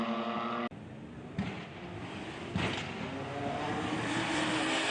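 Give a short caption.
Two high-performance cars accelerating flat out side by side, engines revving up through the gears with the pitch dropping at each upshift.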